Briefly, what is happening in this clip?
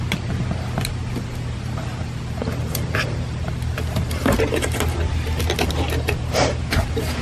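Hands working at a wiring splice.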